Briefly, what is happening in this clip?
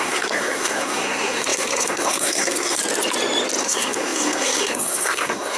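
Knife scraping scales off a fish on bamboo slats.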